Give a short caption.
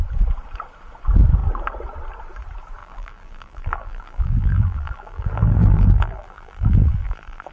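Muffled underwater sound from a submerged camera while snorkelling.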